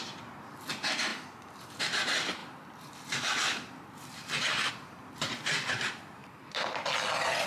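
Chef's knife chopping turkey bacon on a cutting board, about one cut a second, then near the end a longer scrape as the knife blade pushes the chopped bacon off the board into a bowl.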